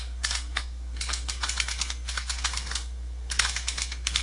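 Typing on a computer keyboard: quick runs of key clicks, with a brief pause about three seconds in, over a steady low hum.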